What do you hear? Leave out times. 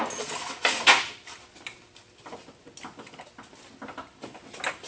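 Metal tools clanking against the rusted rear shock mounts of a Jeep Cherokee XJ as the shock bolts are worked loose.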